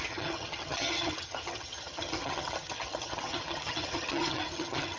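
Chicken pieces simmering in turmeric water in an open metal pot, bubbling, while a metal spoon stirs them and clinks against the pot. A sharp metal clink comes at the start and another about a second in.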